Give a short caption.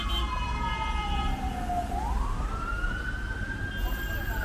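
Emergency vehicle siren sounding over busy street traffic.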